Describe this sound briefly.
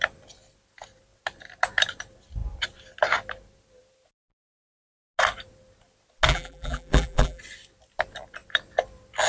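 Hard plastic clicks, taps and knocks from handling a toy iron, opening its battery compartment and fitting batteries in. They come in irregular clusters with brief quiet gaps.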